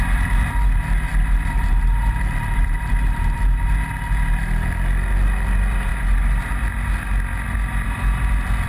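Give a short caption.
Motorcycle engine running steadily under way, with a constant whine and a heavy low rumble of wind on the microphone.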